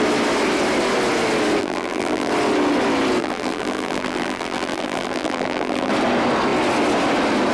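Stock car V8 engines at racing speed as a pack of cars runs past, their engine notes sliding down in pitch as each car goes by, over a continuous dense engine noise.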